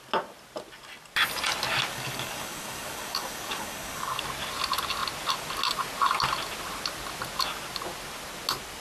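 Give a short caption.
Scattered small clicks and taps of a metal quartz pocket watch case being handled as it is closed up after a battery change: the back cover pressed shut and the front lid opened.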